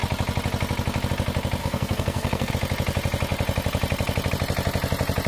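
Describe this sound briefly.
Single-cylinder diesel engine of a two-wheel walking tractor (power tiller) running under load in paddy mud, with a steady, rapid chugging.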